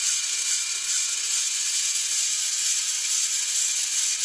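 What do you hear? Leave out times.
Small electric motors and plastic gears of battery-powered toy train engines whirring and rattling steadily on plastic track, with a few sharp clicks.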